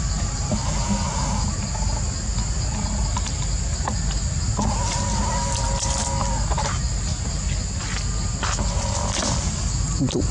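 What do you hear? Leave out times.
Steady high-pitched drone of forest insects.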